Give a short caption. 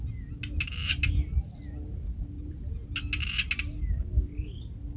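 Wild birds calling around a pond.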